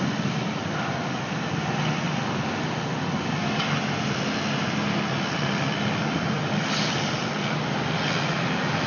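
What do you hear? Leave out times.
Engines of a flatbed truck and a small forklift running steadily, a continuous low hum over a broad wash of city noise.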